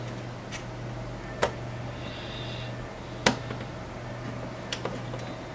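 Light, scattered clicks and ticks, about six, the loudest about three and a half seconds in, from a small precision screwdriver and screw knocking against the replacement power jack port's metal bracket as the port is screwed back into the laptop chassis.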